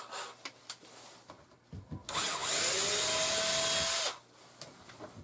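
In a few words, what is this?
cordless drill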